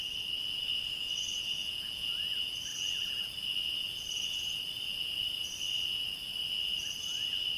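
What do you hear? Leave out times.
Night chorus of crickets and other insects.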